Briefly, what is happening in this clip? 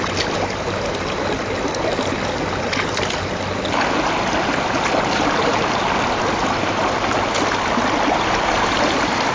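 Shallow stream water flowing over stones, a steady rushing.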